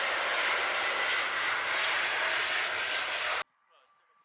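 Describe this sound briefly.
Boeing 787 Dreamliner's twin jet engines at high power during its takeoff roll on a wet runway: steady whining fan tones over a rushing roar that grows louder as the jet passes.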